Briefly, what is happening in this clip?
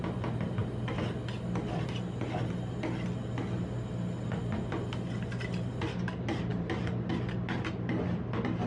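Two metal spatulas chopping and scraping on the steel cold plate of a rolled ice cream machine, working an orange-drink cream base as it freezes.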